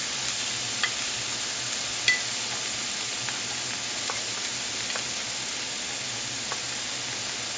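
Diced onions sizzling steadily in olive oil and butter in a frying pan over medium heat, with a few faint clicks scattered through.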